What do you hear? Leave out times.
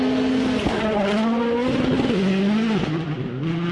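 Toyota Yaris WRC rally cars' turbocharged 1.6-litre four-cylinder engines at full throttle as they pass one after another, the pitch climbing and dropping sharply with each gear change and lift.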